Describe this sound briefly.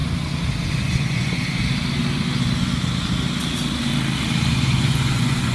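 A steady low motor hum, as of an engine or machine running, over a faint outdoor background.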